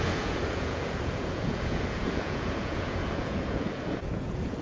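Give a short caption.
A USMC KC-130J Hercules's four Rolls-Royce AE 2100 turboprops running as it passes low on approach to land, fading away.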